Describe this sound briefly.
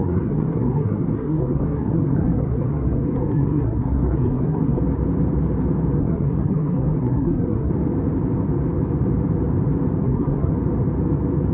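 Steady cabin noise of an Airbus A320-200 in flight: an even low rush of engines and airflow with a faint steady tone above it.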